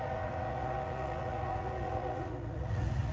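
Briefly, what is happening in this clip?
Freight diesel locomotives rumble as they approach and pass, while the lead GE ES44AC's air horn sounds two long blasts, a short one and a final long one: the grade-crossing signal.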